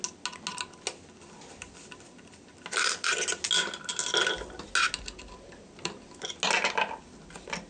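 Light metallic clicks and clinks as a presser foot is taken off and a gathering foot is fitted onto an industrial sewing machine's presser bar. The clinks come irregularly, with busier spells about halfway and again later.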